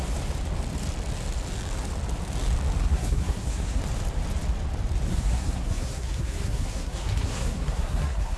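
Fire sizzling, a steady noise with a deep rumble underneath.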